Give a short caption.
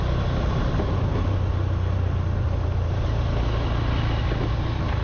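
Motorcycle engine running steadily while the bike is ridden along a road, a constant low hum with a rush of air and road noise over it.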